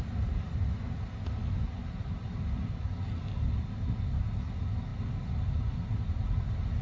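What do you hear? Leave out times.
Kubota compact tractor's diesel engine running with a steady low rumble.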